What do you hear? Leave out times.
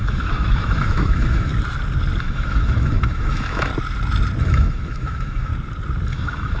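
River water rushing and splashing around a whitewater kayak and its paddle as it is paddled through light riffles, with wind rumbling on the microphone.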